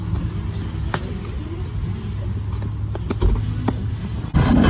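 Motocross boot buckles clicking shut, a few sharp separate clicks over a low rumble. About half a second before the end the sound jumps to a loud dirt bike engine revving.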